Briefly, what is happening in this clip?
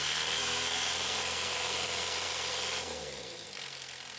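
Caterpillar 908M wheel loader's four-cylinder diesel engine running, heard close at the open engine bay.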